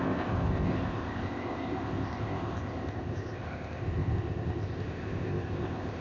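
BMW K1600 GT's inline six-cylinder engine running at low speed as the bike rolls over cobbles, a steady low hum that dips briefly about four seconds in and picks up again.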